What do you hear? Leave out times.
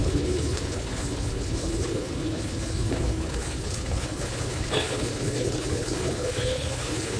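Onions, green chillies and ginger-garlic paste sizzling steadily in hot oil in a nonstick kadai, fried until the paste loses its raw smell. A spatula stirs them now and then, with a few scraping clicks against the pan.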